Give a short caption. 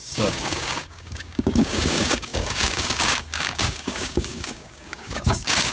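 Crumpled newspaper packing being unwrapped and pulled apart by hand: paper crinkling and rustling, with a few sharp crackles.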